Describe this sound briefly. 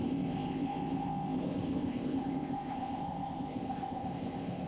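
SMRT C651 train's traction motors and inverters whining as it runs at low speed, several steady tones over the rumble of the running gear, heard from inside the car.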